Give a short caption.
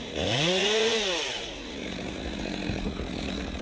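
Stihl chainsaw cutting into a leaning tree trunk.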